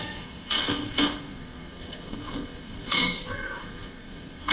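Five sharp metallic clinks, irregularly spaced, as a wrench is fitted onto the table saw's arbor nut and knocks against the nut and blade.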